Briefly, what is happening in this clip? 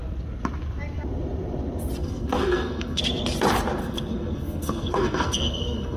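Tennis balls struck by rackets and bouncing on a hard court in a rally.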